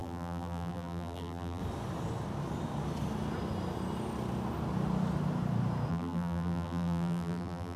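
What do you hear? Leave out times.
City street traffic noise.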